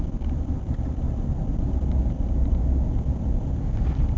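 Steady low rumble of a car driving along a road, heard from inside the moving car.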